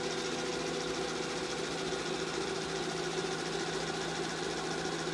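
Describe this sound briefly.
The engine of an aquatic weed harvester boat running steadily, an even mechanical hum.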